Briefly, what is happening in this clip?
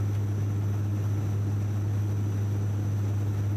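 Cabin noise inside a De Havilland Canada Dash 8 Q400 turboprop airliner on approach: the steady, deep drone of its six-bladed propellers, with a thin high whine above it.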